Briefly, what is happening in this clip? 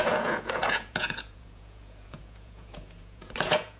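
Hands handling a laptop LCD panel at its display-cable connector and tape.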